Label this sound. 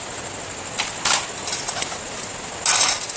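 fire pit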